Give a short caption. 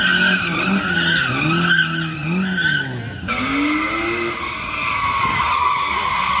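Gymkhana car engines revving hard with tyres squealing as the cars slide around cones.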